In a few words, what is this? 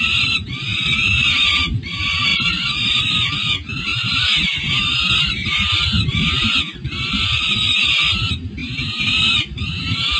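falcon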